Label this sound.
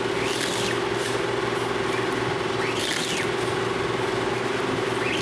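squeegee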